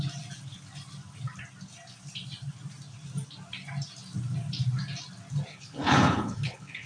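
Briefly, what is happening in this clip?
Kitchen tap running into a stainless steel sink while hands are rinsed under the stream.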